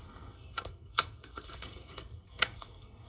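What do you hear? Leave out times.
Soft clicks and rustling of a clear plastic cash envelope being opened in a ring binder and five-dollar bills being pulled out.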